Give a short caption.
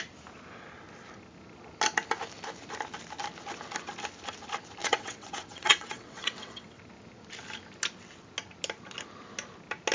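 Metal parts of a microscope stand clinking and clattering as it is put together by hand.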